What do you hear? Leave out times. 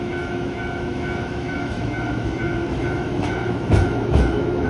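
A 115 series electric train pulling out of the station and running past.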